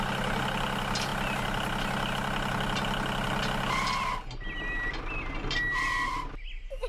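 Tractor engine sound running steadily, which drops away about four and a half seconds in. Two short high beeps follow, typical of a reversing alarm, as the tractor backs up to a trailer.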